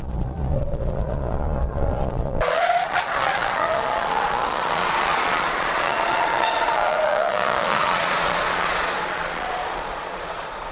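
A Hyundai LF Sonata's engine drones heavily inside its cabin during a race; about two seconds in, the sound switches to trackside, where saloon race cars corner with tyres squealing over their engine noise.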